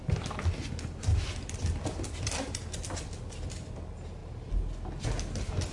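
A small dog's claws clicking and pattering on a hard floor as she trots and turns about, mixed with a person's footsteps. The clicks come irregularly and thin out a little past the middle.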